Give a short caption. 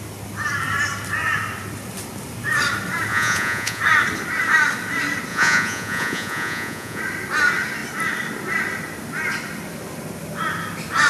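A crow cawing.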